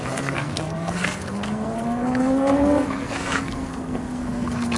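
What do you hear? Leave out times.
Double-bladed kayak paddles dipping and splashing in the water, irregular strokes.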